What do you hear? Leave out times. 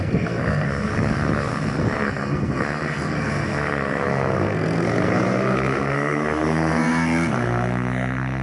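Two motorcycle engines revving hard at a drag-race start line, their pitch climbing and dropping again and again.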